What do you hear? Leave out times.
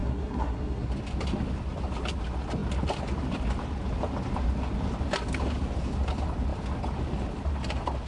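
Inside the cab of a Nissan Navara pickup with its 2.3-litre diesel engine, rolling slowly along a rough, stony track: a steady low drone of engine and tyres, with scattered sharp clicks and knocks.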